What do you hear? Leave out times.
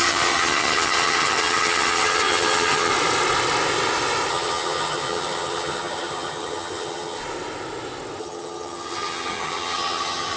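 Model gas-turbine engine and rotors of a large RC SA 315B Lama jet helicopter, running with a steady high whine as it lifts off and flies, the tone sweeping as it moves.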